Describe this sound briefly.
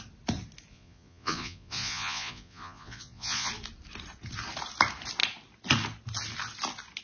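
Hands working slime: plastic film crinkling as it is pressed over a mound of slime.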